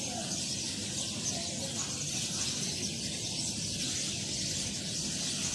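A large flock of small birds calling together in a dense, steady, high-pitched chatter of many overlapping chirps.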